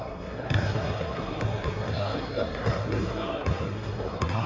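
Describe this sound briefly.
A basketball bouncing on a hardwood gym floor, with players' voices echoing in a large gym.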